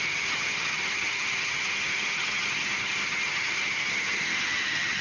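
DualSaw CS 450 counter-rotating twin-blade circular saw with diamond blades cutting a stone tile: a steady high whine over a grinding hiss, the pitch sagging slightly about two-thirds of the way through as the blades take load.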